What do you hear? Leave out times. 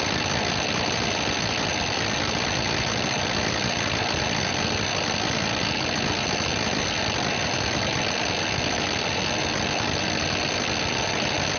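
Hitachi SF-160KJS top-loading washing machine's drive running under the tub, with the motor, belt and clutch pulley spinning.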